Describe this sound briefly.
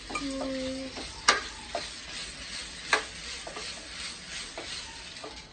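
Food sizzling in a hot pan while a spatula stirs it, with sharp scrapes and knocks against the pan at irregular moments.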